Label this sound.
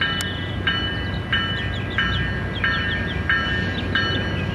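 crossing bell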